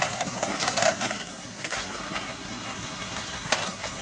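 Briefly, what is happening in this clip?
Cat backhoe loader's diesel engine running under working load as the backhoe bucket digs and drags through earth.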